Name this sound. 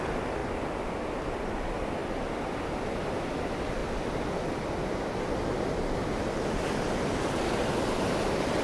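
surf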